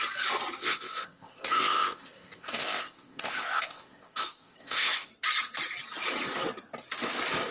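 Steel trowel scraping and working wet concrete along the top of a steel formwork: a dozen or so short, gritty scrapes with brief pauses between them.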